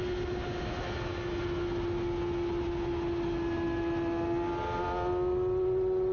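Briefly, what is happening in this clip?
Sport motorcycle engine at high revs on a track lap, with heavy wind rush over the microphone.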